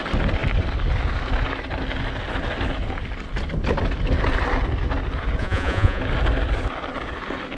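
Specialized Pitch hardtail mountain bike rolling fast down a loose dirt trail: tyres crunching on dry gravel and the bike rattling over small bumps, under a heavy rumble of wind buffeting the GoPro's microphone.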